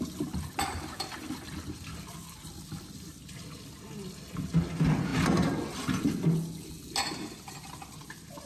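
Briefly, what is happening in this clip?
Kitchen faucet running steadily into a stainless steel sink as dishes are rinsed by hand, with a few sharp clinks of the dishes knocking together.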